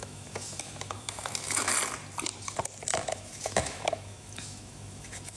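A woman drinking from a thin clear plastic cup held to her mouth: scattered small clicks and crinkles of the plastic as it is handled, with a short noisy sip about one and a half seconds in.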